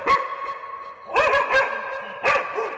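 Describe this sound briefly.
Dogs barking in short clusters of sharp barks, one dog after another.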